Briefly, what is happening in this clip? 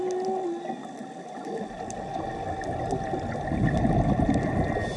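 Underwater sound on a scuba dive.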